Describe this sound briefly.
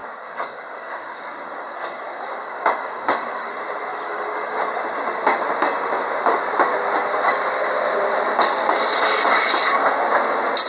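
JR 115 series four-car electric train pulling out and accelerating past: the running noise builds steadily, with the wheels clicking over rail joints more and more often.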